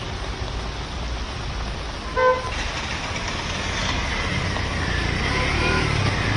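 Road traffic on a wet city street: a steady rumble and hiss of vehicles, with a short vehicle horn toot about two and a half seconds in, the loudest sound.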